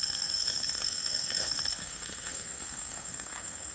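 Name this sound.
insects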